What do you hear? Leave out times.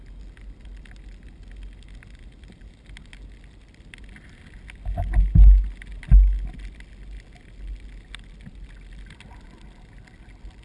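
Underwater ambience.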